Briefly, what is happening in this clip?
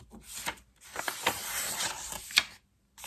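Paperback study books handled on a desk: paper rustling as pages are turned, covers scraping against each other, and a few dull knocks as books are set down.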